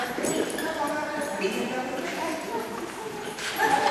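Light clattering knocks as a large black puppy steps through a low PVC-pipe ladder on a rubber floor, over people talking indistinctly.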